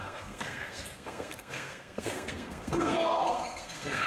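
A heavy thud about three seconds in, typical of a wrestler's body hitting the ring canvas, with a voice shouting right after it and low voices around it in a large hall.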